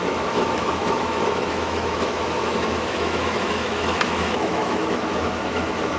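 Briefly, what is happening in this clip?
Steady hum and whir of kitchen machinery, such as fans and refrigeration, at an even level, with a few faint clicks.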